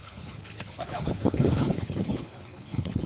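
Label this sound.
voices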